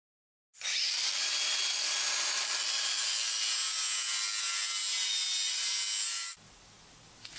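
A power tool working on a piece of metal, running steadily for about six seconds. It starts about half a second in, after silence, and stops suddenly near the end.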